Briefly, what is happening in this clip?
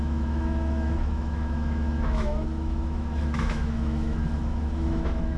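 Caterpillar excavator's diesel engine running steadily under working load, heard from inside the cab, with a hydraulic whine that wavers in pitch as the boom and bucket move.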